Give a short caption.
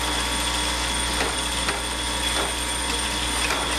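Vibratory parts feeder for a centerless grinder running: a steady low hum from the vibrating drive with metal pins rattling and clicking as they shake across the table.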